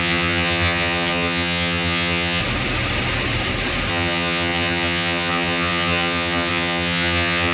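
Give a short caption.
Heavy vehicle's diesel engine running steadily at a constant speed, a low drone under a broad even noise.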